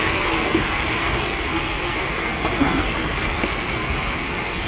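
Sea swell washing over the rocks at the water's edge and around the kayak: a steady rushing of water, with a couple of faint knocks.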